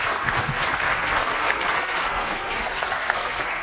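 Audience applauding: many people clapping together at a steady level.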